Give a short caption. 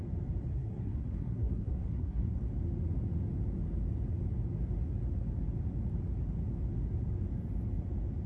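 Steady low roar inside the cabin of a Boeing 737-800 on final approach, its CFM56-7B turbofans and the rushing airflow heard from a window seat behind the wing.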